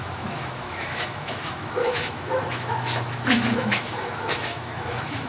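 A dog whimpering a few times in short, high calls, over scattered clicks and a steady low hum.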